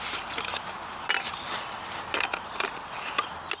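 Handling clicks from a camera lens being fitted to a camera body on a tripod: about five sharp plastic and metal clicks and knocks, spread out with pauses between them.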